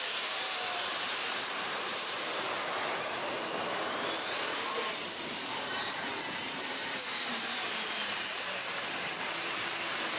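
Modified pulling tractor's twin turbine engines running at full power under load while dragging the weight sled: a loud, steady jet-like rush with a high whine that rises around the middle and falls away near the end.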